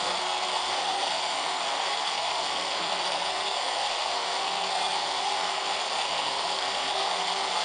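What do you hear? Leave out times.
CNC router spindle running steadily.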